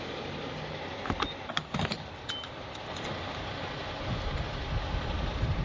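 Steady vehicle engine and traffic noise around a gas station forecourt, with a few light clicks about one to two seconds in.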